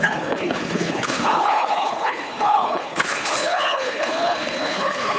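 Sabre fencing action in a large hall: shouting voices, with two sharp knocks about a second and a half and three seconds in.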